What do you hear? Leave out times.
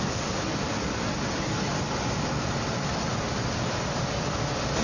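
Rice mill machinery running: a steady mechanical drone of belt-driven pulleys and motors, with a steady low hum.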